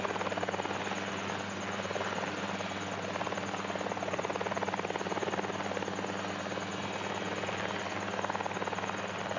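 Cicaré light helicopter running steadily on its ground flight-training rig, engine and turning rotor giving an even drone.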